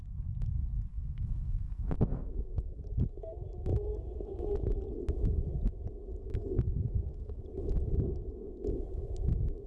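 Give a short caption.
Muffled underwater sound picked up by a camera held underwater while snorkeling: a steady low rumble of moving water with many scattered sharp clicks.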